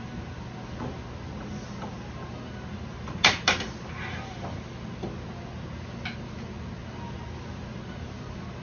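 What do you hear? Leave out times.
Wood lathe running with a steady low hum and a few light knocks.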